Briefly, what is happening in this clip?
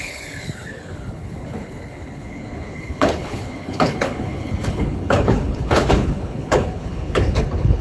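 Iyotetsu 5000-series low-floor tram (car 5004) moving slowly through a station track layout while shunting.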